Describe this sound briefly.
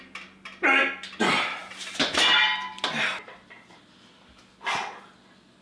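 A man grunting and groaning with effort through a set of heavy behind-the-neck lat pulldowns. There are about a dozen strained vocal bursts, several sliding sharply down in pitch, with breaths between them.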